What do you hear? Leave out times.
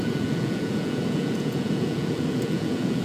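Boeing 737-700 cabin noise heard from a window seat on approach: the CFM56-7B engines and the airflow make a steady roar, with a few fixed whining tones over it.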